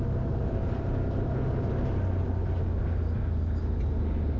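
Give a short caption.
Off-road side-by-side UTV's engine running as it drives a rough dirt trail.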